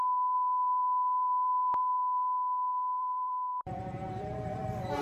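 A steady single-pitch test-tone beep over a colour-bar countdown, with a short click about two seconds in. The beep cuts off just before four seconds in, and noisy railway-side sound with several steady horn-like tones takes over.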